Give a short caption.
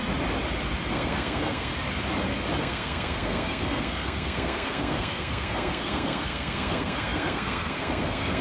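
A freight train of empty flat wagons rolls past close by, its wheels clattering over the rail joints steadily, with a few short wheel squeals shortly before it ends.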